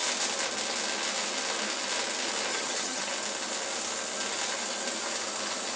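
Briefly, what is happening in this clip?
MIG welder arc crackling as plug welds are laid in the underside of a car body.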